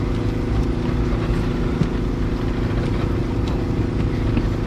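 Small engine running at a steady, unchanging speed: a constant hum with a low rumble under it.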